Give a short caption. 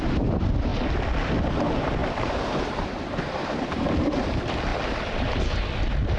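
Wind rushing over the microphone of a moving camera, mixed with the steady hiss and scrape of a snowboard sliding and carving over groomed snow.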